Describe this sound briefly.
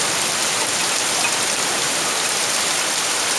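Torrential rain falling steadily: a dense, even hiss with scattered ticks of drops hitting nearby surfaces.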